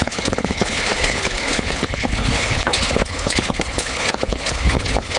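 Hailstones and rain striking hard surfaces: a dense, irregular clatter of sharp ticks over a steady hiss.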